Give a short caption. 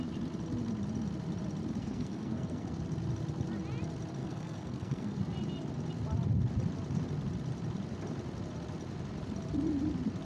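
Several people talking and calling out without clear words, over a steady outdoor background noise.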